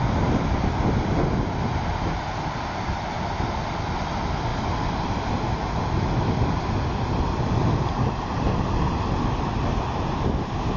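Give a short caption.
Wind buffeting the microphone over the steady rush of a snowmelt mountain stream cascading over rocks.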